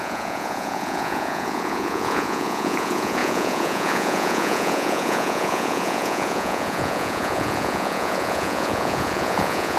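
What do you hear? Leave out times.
Storm floodwater flowing.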